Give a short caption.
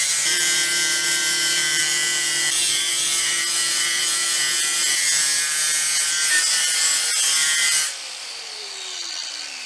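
Angle grinder with an abrasive disc grinding the steel tang of a rusty cleaver.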